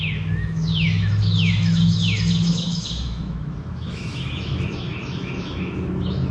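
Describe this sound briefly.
Songbirds singing: series of quick, high, downward-slurred notes repeated throughout, over a low steady hum.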